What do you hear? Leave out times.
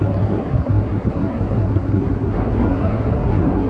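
Steady drone of a large engine running, an even low hum that holds without change.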